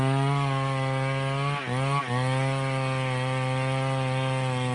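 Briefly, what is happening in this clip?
Large two-stroke chainsaw cutting wood at high revs.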